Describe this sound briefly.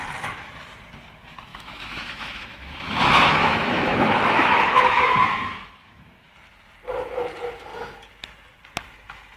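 Customised Volga rat-rod car spinning in circles: engine running hard and tyres skidding.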